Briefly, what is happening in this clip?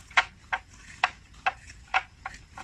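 Water buffalo grazing close by, tearing off mouthfuls of grass.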